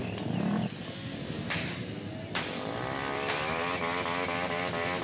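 Motorcycle engines revving on the street. One engine's pitch climbs steadily through the second half as it accelerates, and a couple of sharp cracks come about two and two and a half seconds in.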